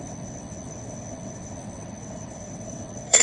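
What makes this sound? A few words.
camping stove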